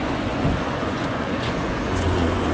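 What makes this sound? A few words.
traffic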